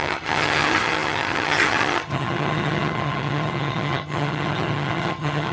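Running noise of a diesel railcar in motion, heard from inside the carriage: a steady rumble of wheels on rail with the engine's hum. It drops out briefly several times where short shots are spliced together. From about two seconds in, a steadier, lower hum with a faint held tone comes in.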